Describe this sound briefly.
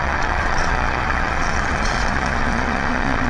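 Steady drone of vehicle engines and traffic.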